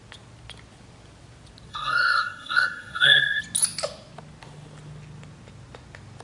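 Baby macaque crying: four short, loud, high-pitched cries in quick succession about one and a half seconds in, the last one shooting up very high and then dropping. Faint light taps and clicks around them.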